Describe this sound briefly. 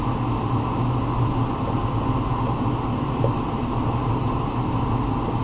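Steady mechanical hum, like a fan or air conditioner running in a room, with a few light clicks of small hard skate parts being handled.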